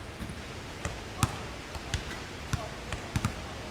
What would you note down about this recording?
in the basketball court next to the stream, Zoom H4n + Rode NT4